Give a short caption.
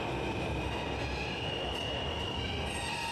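R160 subway train pulling into a station and braking to a stop. A heavy rumble of wheels on rail with a slowly falling whine comes first.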